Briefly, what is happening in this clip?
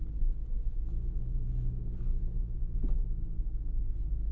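Cabin sound of a GMC Canyon AT4X AEV's 2.7-litre turbocharged inline-four pulling at low speed off-road, its engine note rising and falling with the throttle over a steady low rumble, with occasional knocks from the truck working over rough ground.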